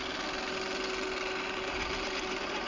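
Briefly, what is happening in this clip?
Electric garden shredder running with a steady hum while branches are fed in and crunched.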